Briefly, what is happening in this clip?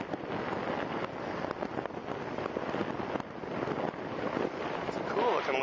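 Wind blowing across the microphone in a steady rush, with four louder gusts of buffeting.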